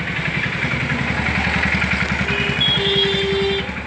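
A vehicle engine running with a steady rapid pulse, swelling and then dropping away shortly before the end, with a short steady high tone about three seconds in.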